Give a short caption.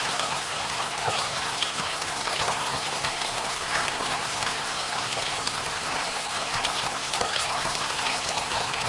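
Small tabletop fountain running: water pours from a tipped terracotta pot and trickles and splashes steadily over stones into a pebble-filled basin.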